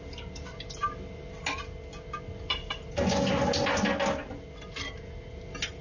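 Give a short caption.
Soaked split peas being added to an aluminium pressure cooker: scattered clinks and knocks of the peas and a utensil against the metal pot.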